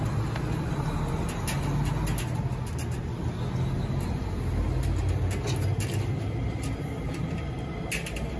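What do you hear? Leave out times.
Steady low rumble of a motor vehicle in motion, with a few light clicks and knocks.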